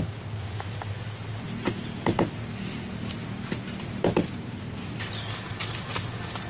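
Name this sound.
insects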